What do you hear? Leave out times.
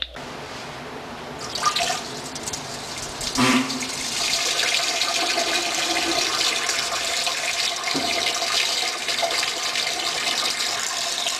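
Commercial flush-valve toilet flushing: a loud, steady rush of water.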